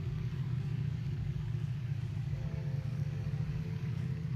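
Ducati Multistrada V4 motorcycle's V4 engine running steadily at low revs as the bike is ridden at walking pace through an obstacle course.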